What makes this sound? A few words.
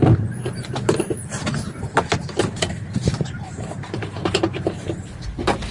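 plastic hose fitting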